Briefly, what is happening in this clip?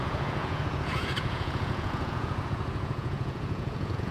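Motorcycle engines idling in traffic held at a red light: a steady low rumble.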